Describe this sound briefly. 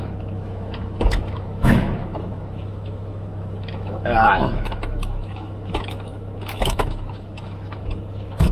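Irregular knocks, clicks and rattles of things being handled and moved about inside a car, over a steady low hum.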